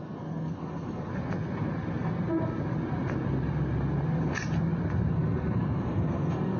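Steady car engine and road noise that grows somewhat louder, with one sharp click about four seconds in.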